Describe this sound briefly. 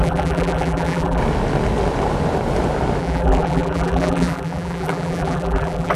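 Vehicle engine running at speed, its low note shifting in pitch now and then, under heavy wind noise buffeting the microphone.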